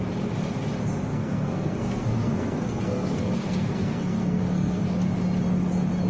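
Tatra T3 tram running along the track, heard from inside the passenger cabin: a steady rumble of wheels on rails with a low, steady hum that fades out just after the start and comes back about two and a half seconds in.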